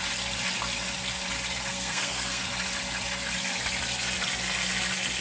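Steady rushing hiss over a low, even hum.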